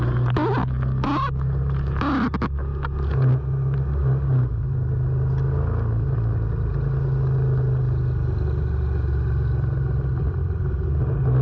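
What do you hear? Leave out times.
Moto Guzzi V85 TT's air-cooled transverse V-twin engine running steadily at low parade speed, its pitch drifting up and down a little.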